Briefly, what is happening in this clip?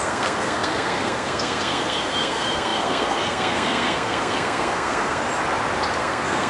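Wood pellets burning in a Solo Stove Campfire: a steady rushing of the flames with a few faint crackles.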